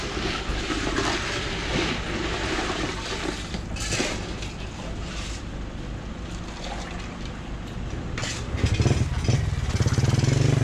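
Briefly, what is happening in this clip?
A steady low engine hum, with rustling and clattering as coconut water is ladled from a plastic dispenser and bagged.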